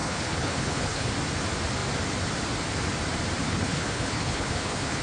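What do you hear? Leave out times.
Steady, unbroken rush of Middle Falls on the Genesee River, a wide waterfall pouring into its gorge.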